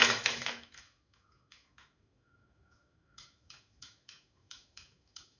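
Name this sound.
float switch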